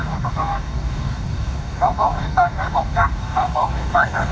Speech > Solo speech
Nón Bảo Hiển Ba Cái Một Trăm
Man sell helmet say 'Nón bảo hiểm ba cái một trăm, xả hàng luôn bà con ơi'. Record use iPhone 7 Plus smart phone 2025.10.18 16:38
sell, business, viet, male